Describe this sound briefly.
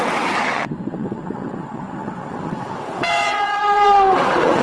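Passenger trains running through stations at speed and sounding their horns.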